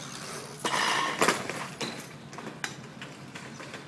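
A bicycle crashing onto the street: a loud clattering burst about a second in, followed by a few sharp metallic clicks and clinks, over outdoor street background noise.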